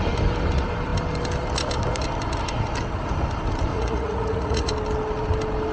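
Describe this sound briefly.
Electric scooter riding along.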